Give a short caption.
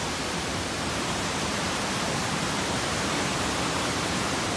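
Mountain stream rushing over rocks as white water, a steady hiss without a break.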